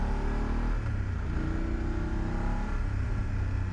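BMW F850 GS Adventure's parallel-twin engine pulling the bike uphill, its note rising and falling as it accelerates, over a heavy wind rumble on the helmet microphone.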